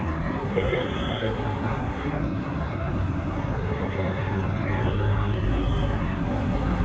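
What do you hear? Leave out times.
Indistinct voices talking over a steady wash of road traffic and vehicle noise.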